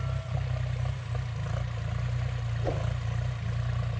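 Iseki 35 tractor's diesel engine running steadily under load as it pulls a six-disc plough through dry soil.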